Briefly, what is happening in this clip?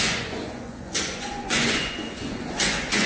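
Loaded hand truck bumped down concrete stairs step by step.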